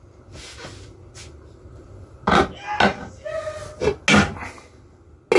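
A metal cooking pot and its glass lid clanking as the lid is set on: a handful of sharp knocks with brief metallic ringing, the loudest about halfway, then a longer rattle near the end as the lid settles on the rim.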